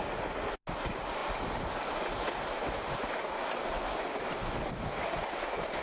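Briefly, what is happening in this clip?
Passenger train running along the track.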